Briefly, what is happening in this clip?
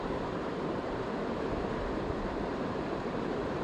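Steady rush of a fast-flowing river running over riffles.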